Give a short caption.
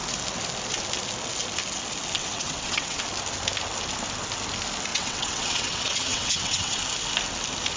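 Food sizzling on foil on a gas grill: veggie dogs, burger patties, onions and peppers frying, a steady hiss with many small crackles.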